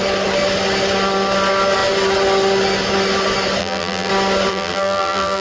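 Genmitsu 4040 Pro CNC router's 500 W spindle running with a cheap 60-degree V-bit carving letters into plywood: a steady whine over the hiss of cutting, its higher tones growing louder about five seconds in. The noise comes from the cutter, not machine vibration: the bit has only one real cutting face, the other sitting well off.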